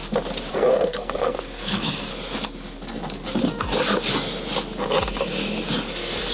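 Rustling, scraping and clicking as a pram carrycot's fabric hood and frame are handled and fitted, with a paper instruction leaflet rustling.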